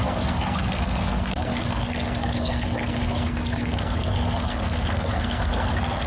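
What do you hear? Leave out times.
Three-tier garden water fountain trickling and splashing steadily.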